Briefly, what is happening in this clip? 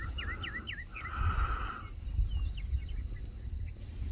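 Insect chorus.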